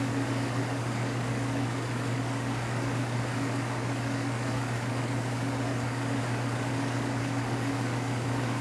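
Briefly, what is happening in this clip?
1933 Frigidaire refrigerator's condensing unit running: electric motor and refrigerant compressor humming steadily as the compressor pulls the low side down after start-up on a fresh refrigerant charge. An even hiss of rain lies behind it.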